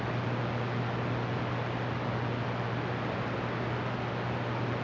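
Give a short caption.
Open band static hissing from a CB radio receiver, with a steady low hum.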